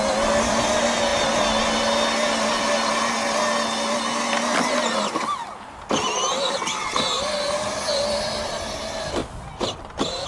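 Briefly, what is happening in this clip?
12-volt Power Wheels Jeep Wrangler ride-on toy driving over grass, its electric drive motors and plastic gearboxes running with a steady whine.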